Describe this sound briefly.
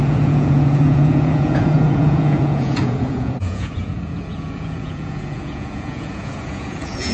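Garbage truck at work: its diesel engine runs.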